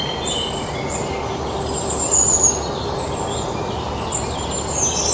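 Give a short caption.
Birds calling and singing.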